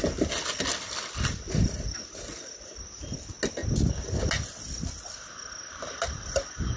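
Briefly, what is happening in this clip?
Wind gusting on the microphone, with crinkling and a few sharp clicks of plastic wrapping being pulled off a kayak paddle.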